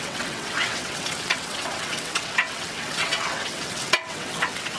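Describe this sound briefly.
Pad Thai frying in a wide iron pan: a steady sizzle of hot oil.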